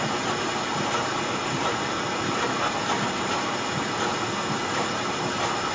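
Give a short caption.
Paint spray gun hissing steadily as compressed air sprays primer.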